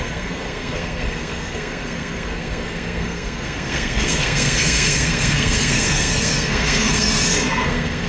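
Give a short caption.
Kotoden 1200-series electric train running along the line, heard from inside the cab: a steady rumble of wheels on rail with scattered clicks.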